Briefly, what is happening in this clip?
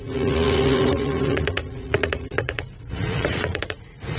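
Quick clusters of light, sharp metal clicks as small valve-train parts are handled and set on an aluminium cylinder head, over a steady background hum.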